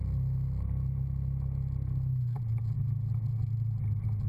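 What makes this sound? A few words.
vehicle engine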